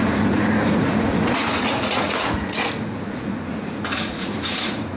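Stainless-steel spoons clinking and rattling against one another in two short clusters, about one and a half seconds in and again about four seconds in.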